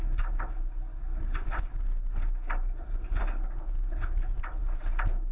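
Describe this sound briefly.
1999 Subaru Forester driving over a rutted dirt track, heard from a roof-mounted GoPro.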